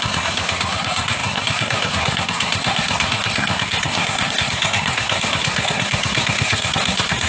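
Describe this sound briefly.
Two-wheel hand tractor's single-cylinder diesel engine running steadily as it ploughs and puddles a flooded rice paddy, with an even, rapid beat of firing strokes.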